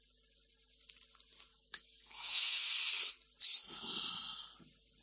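Close-miked breathing from the lecturer: a long hissing breath that swells and fades, then a second, rougher breath that starts abruptly, with a few small clicks before them.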